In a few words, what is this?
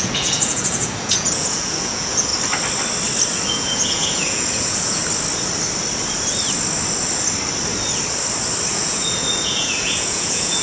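insect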